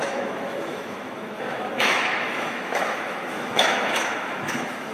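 Ice hockey play in an arena rink: sharp clacks and thuds of sticks and puck, about five of them starting about two seconds in, each echoing through the hall over steady background noise.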